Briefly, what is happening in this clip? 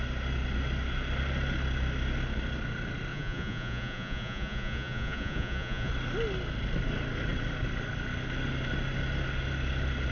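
ATV engine running steadily while the quad is ridden along a dirt trail. It makes a low drone with a steady higher whine above it.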